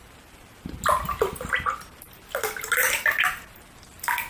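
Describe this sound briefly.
Orange juice being poured into a drinking glass.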